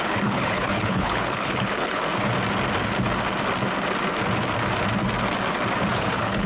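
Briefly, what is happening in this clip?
Heavy rain pelting a car's windscreen and roof during a thunderstorm, heard from inside the car as a steady, dense patter.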